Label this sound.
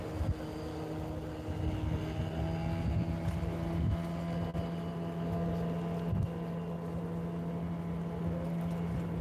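boat engine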